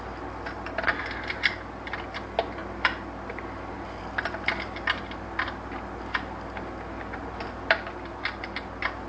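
Irregular sharp metallic clicks and clinks of a hand wrench working on a nut or bolt, sometimes single and sometimes in quick runs of a few.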